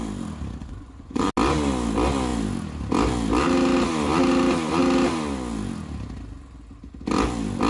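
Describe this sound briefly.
A 2020 Husqvarna FE 450's single-cylinder four-stroke engine, through an Akrapovic exhaust, revved repeatedly. The revs climb and drop back several times.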